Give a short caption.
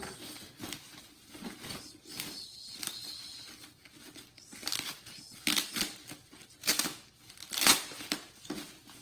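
Thin plastic packaging crinkling and rustling in irregular sharp crackles as hands unwrap a power cord and pull a rice cooker out of a plastic bag.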